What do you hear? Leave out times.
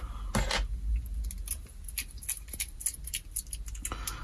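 Small metallic clicks and taps of a brass padlock lock cylinder and its key being handled.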